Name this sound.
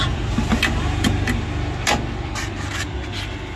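switches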